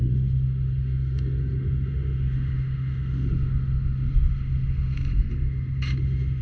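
A steady low mechanical hum, with a few light clicks and scrapes as soil is crumbled in the hand and a metal digging tool is handled near the end.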